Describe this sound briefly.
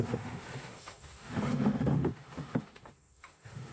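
Irregular water splashing as a large fish thrashes at the surface inside a netted fish trap, with several sharp splashes among the churning.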